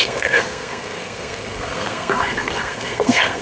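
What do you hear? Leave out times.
People whispering softly, broken by several sharp clicks.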